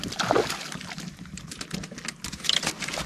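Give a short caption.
Fly line being stripped in while a small brook trout is played to the net.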